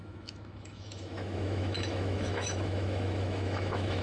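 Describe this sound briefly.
A metal fork cutting a slice of cheesecake and clinking on the plate: a few sharp taps.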